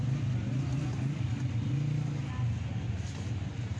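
A steady, low engine hum of street traffic, with indistinct voices mixed in.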